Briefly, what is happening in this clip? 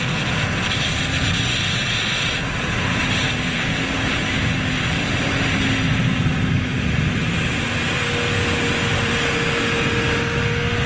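Honda CBR600RR's inline-four engine running at speed under a steady, loud rush of wind, its pitch rising and falling with the throttle.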